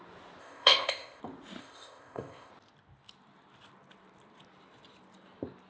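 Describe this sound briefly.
Crockery and tableware handled on a wooden table as fried fish is served.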